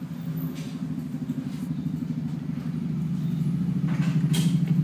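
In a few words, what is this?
solenoid valve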